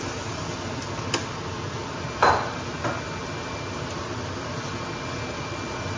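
Steady whir of a kitchen exhaust fan running, with a light click about one and a half seconds in and a sharp clatter about two and a half seconds in, followed by a softer one.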